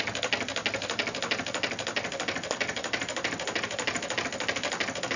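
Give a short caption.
Twin-cylinder Meccano Stirling engine running steadily, giving a fast, even clatter of ticks as its displacers land at each end of their travel.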